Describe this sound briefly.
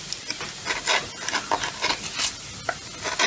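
Hand-pushed carving gouge cutting into wood: a run of irregular small crisp clicks and scrapes as the edge pares the grain and chips break away.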